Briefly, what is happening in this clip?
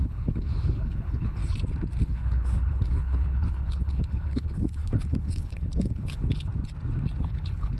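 Close-up eating sounds: shellfish shells being cracked and pulled apart by hand, and the meat sucked and chewed, with many crisp clicks and wet crackles over a steady low rumble.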